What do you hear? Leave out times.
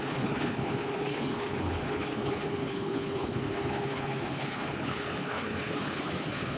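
Mitsubishi Triton pickup's engine working hard in deep mud.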